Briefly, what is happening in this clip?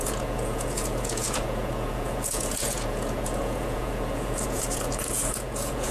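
Thin Bible pages being turned by hand, a handful of short crisp paper rustles, over a steady low hum.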